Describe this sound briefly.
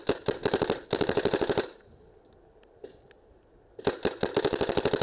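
Tippmann Sierra One paintball marker firing close to the microphone.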